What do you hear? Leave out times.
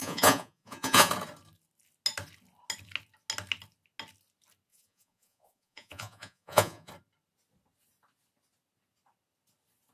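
Kitchen utensils knocking and clinking against a steel pot and a ceramic serving bowl in short separate bursts, a few of the clinks ringing briefly.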